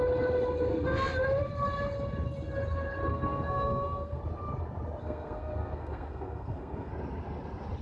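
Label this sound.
horn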